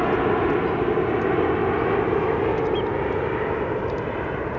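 Boeing 787 airliner on landing approach, gear down, its jet engines heard as a steady drone that slowly gets quieter.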